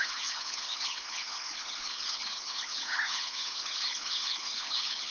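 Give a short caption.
Steady insect chorus.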